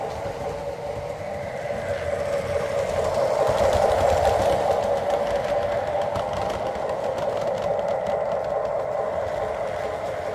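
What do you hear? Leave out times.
A Lionel O gauge train rolling on three-rail tubular track while Carrera Go slot cars run on the crossing slot track.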